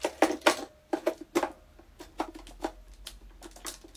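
A dozen or so irregular plastic clicks and taps, the loudest in the first second, from handling a mini handheld vacuum while pushing its filter into place. The vacuum's motor is not running.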